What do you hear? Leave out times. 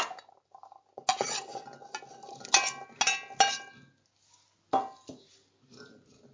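A metal spoon scoops soaked chickpeas from an enamel bowl and tips them into an earthenware pot.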